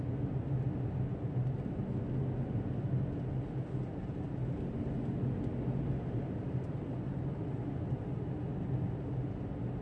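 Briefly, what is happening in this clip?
Car running on a snow-covered road, heard from inside the cabin: a steady low drone of engine and tyre noise.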